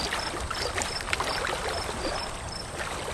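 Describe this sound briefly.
Water lapping and splashing gently against a small boat's hull, swelling several times, with faint high chirps repeating evenly throughout.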